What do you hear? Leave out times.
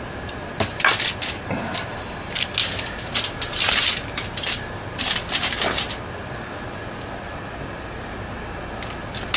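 A metal spoon clicking and aluminium foil crinkling as a butter and olive oil mix is spooned over a whole yellowtail snapper and rubbed in by hand.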